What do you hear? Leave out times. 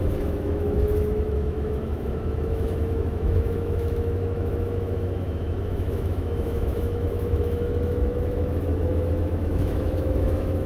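Cabin sound of a 2008 New Flyer C40LFR natural-gas transit bus underway: a steady low engine and road rumble with a driveline whine that rises in pitch as the bus picks up speed, holds steady.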